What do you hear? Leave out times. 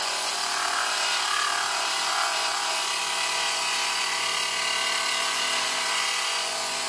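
Drill spinning a purple abrasive strip disc against the rusty sheet-metal lip of a car's wheel arch, stripping rust.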